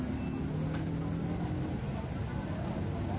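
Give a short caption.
Street traffic noise, with vehicles running and voices mixed in.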